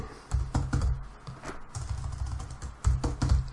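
Computer keyboard being typed on: irregular keystroke clicks in short quick runs.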